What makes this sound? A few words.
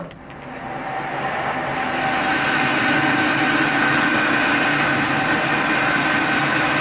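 lathe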